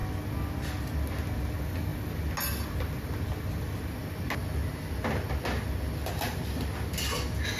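Dishes and utensils clinking and knocking every second or so over a steady low hum.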